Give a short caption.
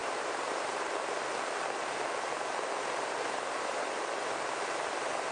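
Robinson R44 helicopter cabin noise in flight: an even, steady rush of rotor, engine and airflow, with faint low drones underneath.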